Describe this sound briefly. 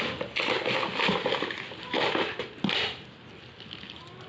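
Boiled potatoes, mixed with chopped garlic, chilli and coriander, mashed by hand on a steel plate.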